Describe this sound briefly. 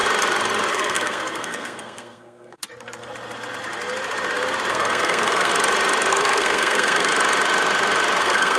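Steady mechanical clatter of a film projector running.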